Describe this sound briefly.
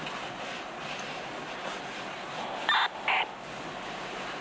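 Fire hose stream spraying water onto a burning pickup truck, a steady rushing hiss. A few short sharp bursts cut through it.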